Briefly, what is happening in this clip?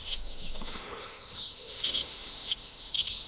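Small Occ Tools carving knife slicing and paring wood from a bark-covered stick in short, irregular scraping cuts, with a few dull knocks as the stick is handled. Small birds chirp in the background.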